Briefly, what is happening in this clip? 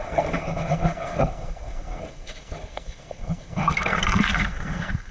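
River water sloshing and gurgling around a GoPro in its waterproof housing, faint and muffled.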